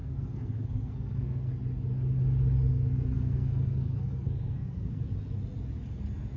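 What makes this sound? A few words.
car engine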